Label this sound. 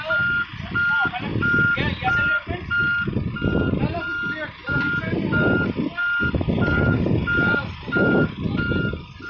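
backhoe loader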